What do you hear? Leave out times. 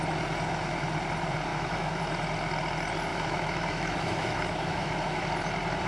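Tracked rice combine harvester running steadily under load as it cuts and threshes rice: its engine and threshing machinery make an even, unbroken hum with several held tones.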